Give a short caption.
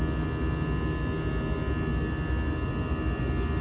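Jet airliner cabin noise while climbing out after takeoff: a steady low rush of engines and airflow, with several steady whining tones from the engines over it.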